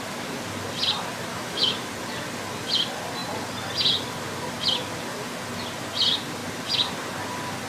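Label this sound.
bird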